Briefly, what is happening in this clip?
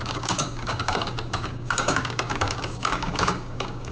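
Typing on a computer keyboard: quick, irregular keystrokes over a steady low hum.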